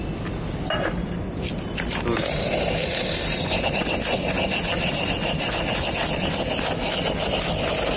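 A sharp knock about a second in, then a snake tablet firework burning under an upturned glass bottle with a dense, rapid crackling fizz.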